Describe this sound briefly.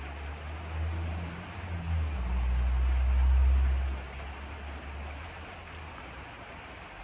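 Steady hiss of rain falling on the shed roof.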